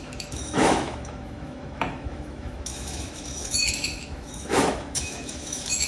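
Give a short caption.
Green coffee beans scooped with a small metal cup and poured into a plastic measuring container on a scale, rattling in short spells, with clinks and knocks of the cup.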